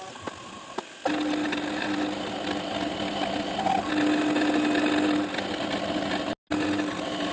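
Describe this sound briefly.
Modified Axminster CNC milling machine drilling holes through 10 mm aluminium plate: the spindle runs with a steady hum while the drill cuts.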